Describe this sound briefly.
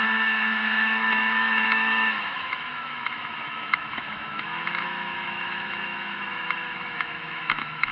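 Snowmobile engine revving up.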